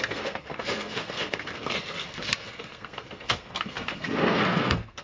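Rustling and knocking of things being handled on a shelf as a towel is pulled out, with a louder burst of rustling cloth about four and a half seconds in.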